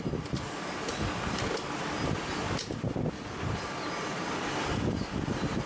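Steady rushing air noise with irregular low thumps, one sharp click about halfway through and a few fainter clicks earlier.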